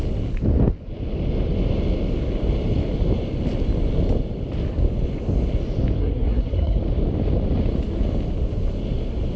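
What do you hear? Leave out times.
Wind buffeting a helmet-mounted camera's microphone as a mountain bike rides fast down a dirt forest trail, mixed with the noise of the bike over the ground.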